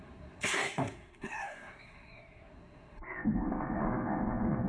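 A homemade pneumatic burrito air cannon firing: one sudden sharp blast of released air under about 110 PSI, less than a second in. About three seconds in, a loud, muffled, steady rushing noise with no highs takes over and runs on.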